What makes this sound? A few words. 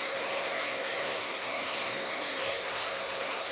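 string trimmer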